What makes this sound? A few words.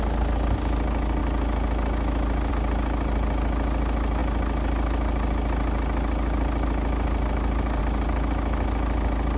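diesel engine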